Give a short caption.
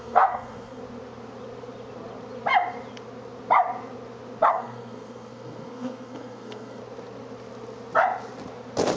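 Steady buzzing of a honey bee swarm.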